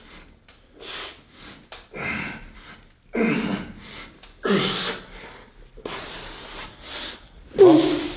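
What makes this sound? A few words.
human grunting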